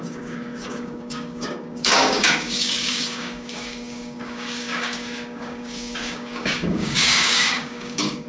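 Handling noises from a tape measure and a pine board: a sharp clack about one and a half seconds in and a brief scraping rustle near the end, with a few small clicks between. A steady low electrical hum runs underneath.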